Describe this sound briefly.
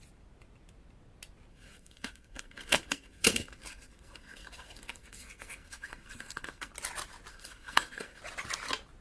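Small cardboard box being handled and opened by hand: its flaps pulled open and a plastic cream jar slid out, with light scraping, rustling and several sharper clicks.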